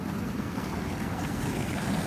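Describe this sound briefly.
Creek water flowing steadily, an even rushing that grows gradually a little louder.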